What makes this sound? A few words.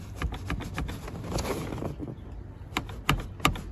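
seat hook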